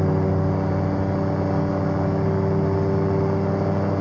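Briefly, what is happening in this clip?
BAD-12 Gyrotrainer gyroplane engine running steadily in flight, heard from inside the cabin, its pitch shifting slightly now and then.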